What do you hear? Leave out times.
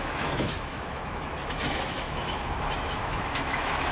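Diesel truck engine idling steadily, with a few sharp knocks or clicks later on.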